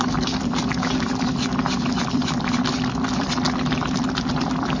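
Squash and sardine stew simmering in a frying pan: a steady fine crackle of small bubbles popping in the sauce, over a steady low hum.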